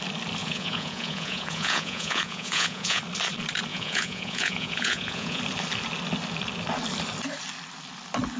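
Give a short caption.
Butter and eggs sizzling in a nonstick frying pan, with a few sharp taps of a wooden spatula against the pan.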